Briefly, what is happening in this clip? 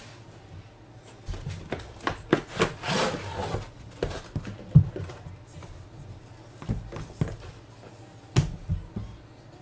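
Shrink-wrap plastic being torn and peeled off boxed trading-card cases, crackling and rustling in irregular bursts, with occasional knocks as the boxes are handled.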